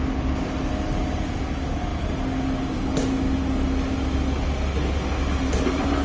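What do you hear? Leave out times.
Komatsu PC130 hydraulic excavator's diesel engine running steadily under load with a low rumble and a steady hum, as it digs soil and swings its bucket.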